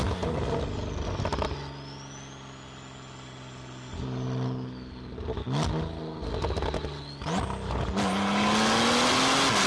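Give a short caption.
Twin-turbo flat-six of a 2017 Porsche 911 Carrera (991.2) through a titanium exhaust, heard from inside the cabin.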